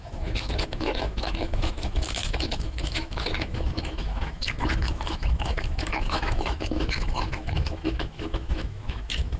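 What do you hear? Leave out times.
Close-miked eating sounds: wet chewing, lip smacks and soft crunches from hand-eaten rice, chicken and fish, in irregular clicks throughout.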